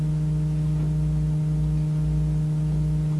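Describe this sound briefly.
A steady low electrical hum with a few overtones runs through the room's silence, with a few faint clicks scattered through it.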